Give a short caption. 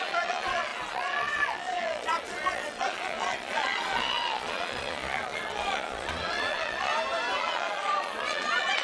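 Crowd of boxing spectators talking and calling out over one another, many voices overlapping.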